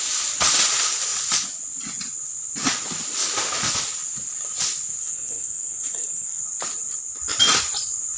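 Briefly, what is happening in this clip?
Steady high-pitched drone of insects in an oil palm plantation, broken by irregular sharp knocks and short rustling stretches from a long-poled harvesting sickle (egrek) cutting at the palm's fronds.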